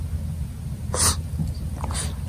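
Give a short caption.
Shih Tzu snuffling with its nose to the carpet: four or five short, soft sniffs over a faint low room hum.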